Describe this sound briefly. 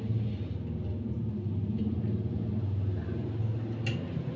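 Loud, steady low mechanical rumble, like an engine running close by, growing slightly louder.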